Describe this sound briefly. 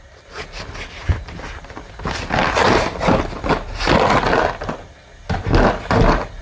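Jack Russell Terrier tearing apart a cardboard pizza box with its teeth and paws.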